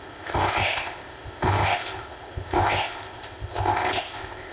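Knife chopping a yellow onion into small cubes on a chopping board: four strokes about a second apart.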